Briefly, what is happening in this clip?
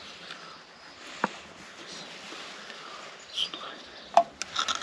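Plastic crinkling and tearing, with scattered clinks and knocks of a knife and cooking gear, from handling food packaging and utensils while preparing steaks for the pan.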